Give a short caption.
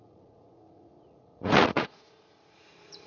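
Heavily loaded Hino 700 truck's diesel engine braking on its engine (jake) brake down a steep grade: a steady drone of several tones.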